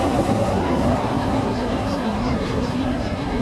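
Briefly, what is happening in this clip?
Street traffic noise.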